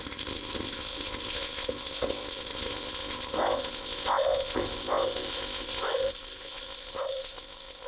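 Bicycle creaking in short squeaks, about six of them through the middle of the sound, over a steady high-pitched hiss of night ambience that fades out near the end.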